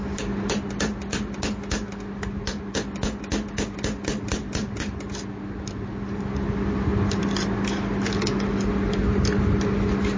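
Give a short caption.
Light hammer taps on metal, knocking the old needle bar bushing out of a Juki sewing machine.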